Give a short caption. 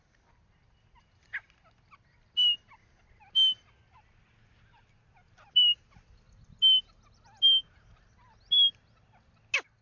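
Grey francolin calling.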